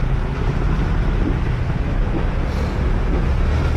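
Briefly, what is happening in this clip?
A trials motorcycle engine running while the bike rides a woodland section.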